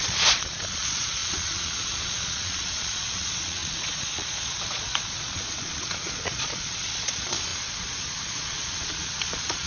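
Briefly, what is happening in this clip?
Squirrel meat sizzling on a foil plate over an open wood fire.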